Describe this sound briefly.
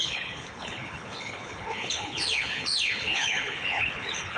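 Birds chirping: many short, quick falling chirps, one after another.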